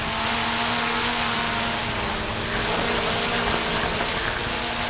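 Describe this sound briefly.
DJI Mavic drone's motors and propellers whining steadily, with small dips and rises in pitch as the throttle changes.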